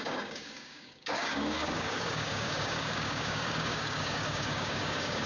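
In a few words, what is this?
tractor engine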